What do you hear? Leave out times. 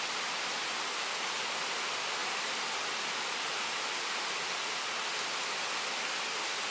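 Steady rain falling in an even hiss, with no thunder.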